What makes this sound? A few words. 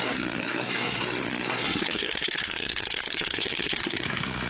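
machine gun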